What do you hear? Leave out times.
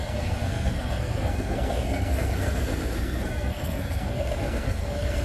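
Norfolk Southern double-stack intermodal freight train rolling past steadily: a continuous low rumble of steel wheels on rail, with a few scattered clacks as the well cars pass over the rail joints.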